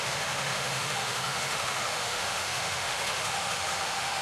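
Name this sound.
motorcycle engine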